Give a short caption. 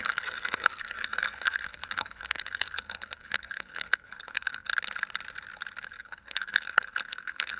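Motorcycle on the move: steady wind buffeting over the microphone, with the engine faintly heard rising in pitch as it accelerates, several times over.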